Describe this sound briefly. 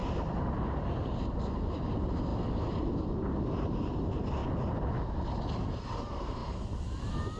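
A snowboard's edges scraping and chattering over hard, icy snow at speed, under steady wind rush on the microphone.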